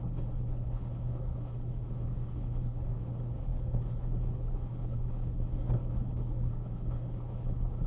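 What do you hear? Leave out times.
Steady low hum with a constant hiss, unchanging throughout: background noise of the call recording, with no other sound.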